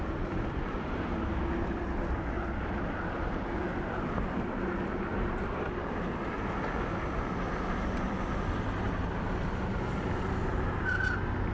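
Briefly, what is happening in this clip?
Road traffic passing by, heard from a moving e-bike, with a low wind rumble on the microphone.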